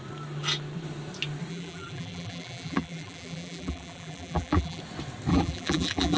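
Knife and fork cutting deer roast on a plate, the metal utensils clicking and scraping against the plate: a single click about two and a half seconds in, then a run of clicks near the end.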